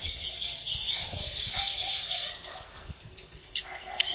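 Chickens clucking and calling, a dense chatter for the first few seconds, then a few scattered calls.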